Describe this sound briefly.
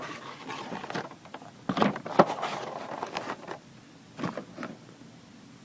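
Takeout packaging being handled: a clear plastic food-container lid crinkling and a paper takeout bag rustling, in irregular bursts with small clicks.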